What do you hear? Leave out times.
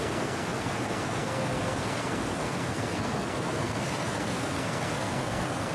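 Steady, loud rush of a waterfall about 15 metres high falling onto rocks, with water cascading over boulders below it.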